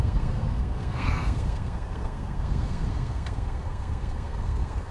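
Low, steady rumble of a small fishing boat moving slowly across calm water, with a short faint higher sound about a second in.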